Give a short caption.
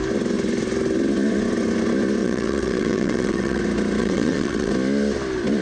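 KTM dirt bike engine being ridden hard, revving up and down over and over as the throttle opens and closes.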